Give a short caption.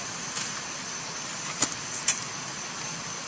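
Outdoor ambience: a thin, steady high-pitched insect buzz over a soft hiss.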